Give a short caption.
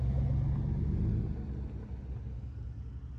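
A pickup truck rolling slowly past at close range.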